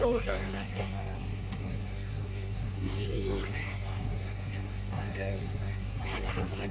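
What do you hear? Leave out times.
Diesel engine of a JCB backhoe loader running steadily as it pulls an overturned backhoe upright by chain.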